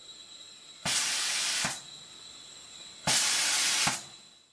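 High-pressure gas hissing through a fill valve in two bursts of just under a second each, every burst opened and shut with a click, as the 20 mm air rifle's reservoir is topped up to about 310 bar.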